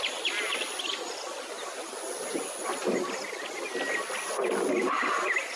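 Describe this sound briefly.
Insects and birds in farmland.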